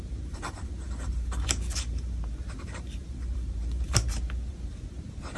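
Fountain pen nib scratching across notebook paper in short strokes as a left-handed writer writes lines of text, with one sharper tick about three and a half seconds in.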